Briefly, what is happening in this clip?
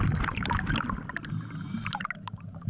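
Scuba breathing heard underwater.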